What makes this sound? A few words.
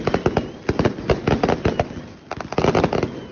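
fireworks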